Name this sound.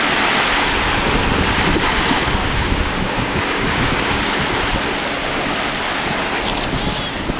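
ocean waves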